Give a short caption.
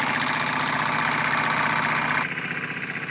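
An engine running steadily at an even speed.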